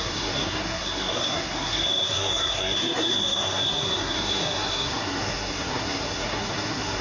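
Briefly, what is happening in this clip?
Beijing Metro SFM04 subway train heard from inside the carriage, running on the rails: a loud steady rumble with a high, thin squeal of the wheels on the rail and a fainter steady tone, as the train draws into a station.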